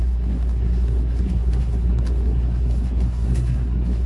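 A steady low hum of background room noise, with faint soft ticks of trading cards being handled.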